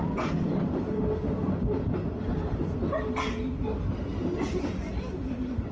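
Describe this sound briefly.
A Shin-Keisei Electric Railway train rolling over points into a station, heard from inside the front car: a steady running rumble with wheels clacking over rail joints and crossings, several sharp clicks standing out.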